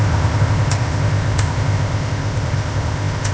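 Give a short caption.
Computer mouse clicking, about six short clicks spread out, over a steady low hum.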